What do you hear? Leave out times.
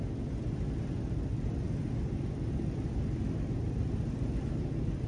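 Steady low rumble of a paint spray booth's ventilation running.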